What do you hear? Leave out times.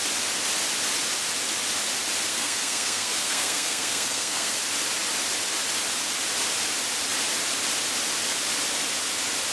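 Waterfall pouring down a steep rock face into a plunge pool: a steady, loud rush of falling water.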